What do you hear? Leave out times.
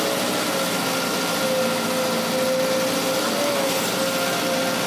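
Caterpillar crawler excavator's diesel engine running steadily while the machine digs earth and swings a bucket load, its note wavering slightly now and then.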